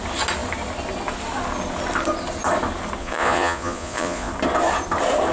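A steel spoon stirring curry in a metal cooking pot, clinking and scraping against the pot several times.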